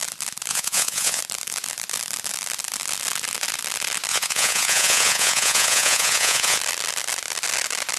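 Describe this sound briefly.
Rizer Fireworks 'Whiplash' ground fountain burning.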